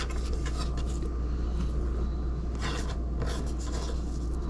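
Kitchen knife scraping across a cutting board as food is cut: a few short, scratchy strokes over a steady low hum.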